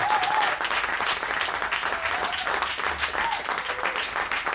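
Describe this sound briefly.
Audience applauding.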